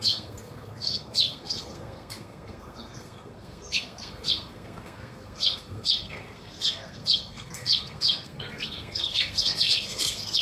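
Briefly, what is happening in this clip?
A flock of house sparrows and Eurasian tree sparrows chirping.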